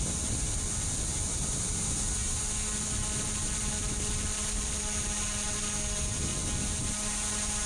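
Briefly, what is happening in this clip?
Blade mCPX micro RC helicopter, with a brushless main motor and dual tail motors, running steadily in flight, heard loud and close from the camera mounted on its own frame: a constant high-pitched electric motor whine over rotor buzz.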